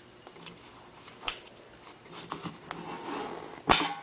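Handling noises: scattered light clicks and rubbing as hands work the plastic squeeze-tab hose connectors on a charcoal canister, with one sharp click about three and a half seconds in.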